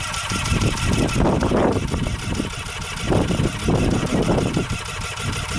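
Rotax 582 two-stroke engine of a microlight trike running rough on the ground, its level surging up and down unevenly every second or two; the crew put the rough running down to one carburettor not working.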